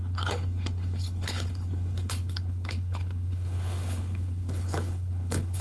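Small plastic camera gear being handled, a flash battery and flash set down while other gear is reached for: scattered sharp clicks and taps, the sharpest in the first two and a half seconds, then soft rustling. A steady low hum runs underneath.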